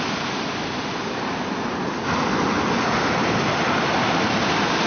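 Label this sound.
ocean surf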